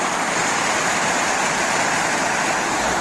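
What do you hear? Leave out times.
Swift river water rushing steadily over rocky shallows and rapids.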